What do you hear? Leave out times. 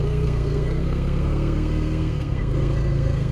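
ATV engine running as the quad is ridden along a trail, heard from the rider's seat, its pitch wavering up and down a little with the throttle.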